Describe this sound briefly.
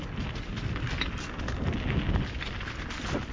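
Mountain bike descending a rough trail at speed: a steady rumble of tyres and wind on the microphone, broken by sharp clicks and knocks from the bike over bumps.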